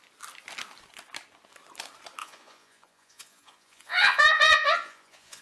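A young girl's high-pitched excited squeal, lasting about a second, some three and a half seconds in. Before it come faint scattered crackles and clicks from the popping candy and its wrappers.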